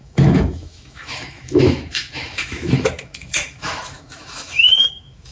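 Light clicks and knocks of spice jars and a spoon being handled, with a short rising squeak about five seconds in.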